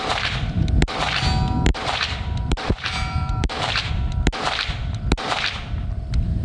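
Smith & Wesson M&P 22 Magnum pistol firing .22 WMR rounds in slow, steady fire, about one shot a second, each shot followed by the ringing clang of a hit on a steel target.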